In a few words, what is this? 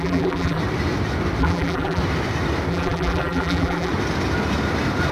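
freight train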